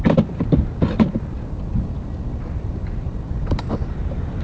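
Handling noise as a rubber pedal pad is pushed onto a clutch pedal by hand: a few scattered knocks and rubbing sounds over a steady low rumble.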